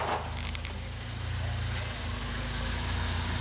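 Ford Fiesta ST's turbocharged 1.6-litre four-cylinder engine running steadily at low revs as the car is driven off slowly.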